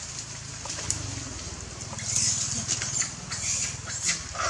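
Short splashes and patters of a monkey moving in shallow duckweed-covered pond water, coming in a quick run from about two seconds in, over a steady low motor hum.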